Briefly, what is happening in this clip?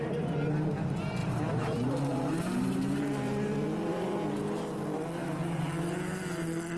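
Several bilcross cars' engines revving hard together as they race, their overlapping pitches climbing and dropping.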